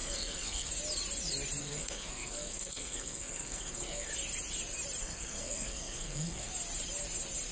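Steady high-pitched insect chorus, with faint short calls repeating lower down. A sharp click comes about two seconds in, followed a second later by a few softer clicks.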